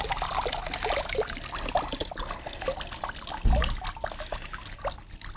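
Water draining out of an Aiper cordless robotic pool cleaner held over the pool, trickling and dripping back into the water and thinning out. A dull thump a little before three and a half seconds in as the robot is set down on the pool's edge.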